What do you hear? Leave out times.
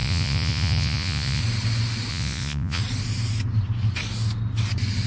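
MTN 94 low-pressure aerosol spray paint can fitted with a wide transversal fatcap, hissing as paint is sprayed onto a wall.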